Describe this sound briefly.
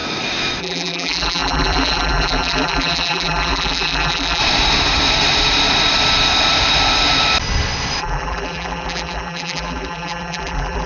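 F/A-18 jet engines running on a carrier flight deck: a steady jet roar with a high turbine whine.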